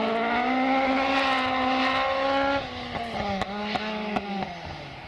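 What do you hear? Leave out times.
Ford Escort Mk1 rally car's engine revving hard on a gravel stage, its pitch climbing and dropping with each gear change and lift. It is loudest as the car comes closest.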